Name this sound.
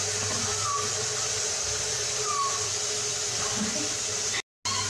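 monkey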